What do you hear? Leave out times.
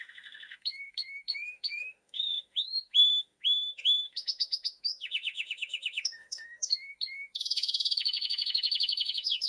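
Budgerigars singing: quick high chirps and fast chattering warbles.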